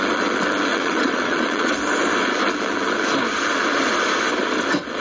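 Sony ICF-F12S portable radio's speaker giving out a steady hiss of shortwave static while tuned between stations. A single sharp crackle comes about five seconds in, and the hiss dips right after it.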